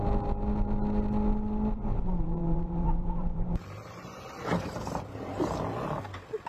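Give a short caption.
Several short vehicle clips cut together.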